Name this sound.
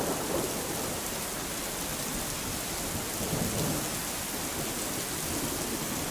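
thunderstorm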